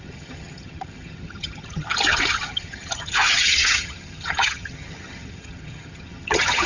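Water splashing in four short bursts, the loudest about halfway through, as a carp is let back into the lake.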